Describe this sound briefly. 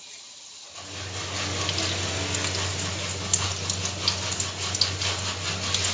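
Batter-coated green chillies sizzling in hot oil in a wok, a soft crackle of fine pops.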